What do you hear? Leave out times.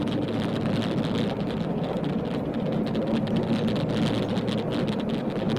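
Golf cart driving along a paved road: a steady low motor hum over continuous tyre, wind and rattle noise.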